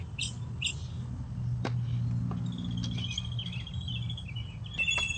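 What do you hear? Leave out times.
Small birds chirping and trilling, with many short high notes and quick rattling trills one after another, over a steady low rumble.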